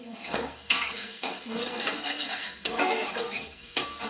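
Metal spoon stirring and scraping in a steel pot of sizzling masala for sambar, with sharp clinks against the pot about half a second in and again near the end.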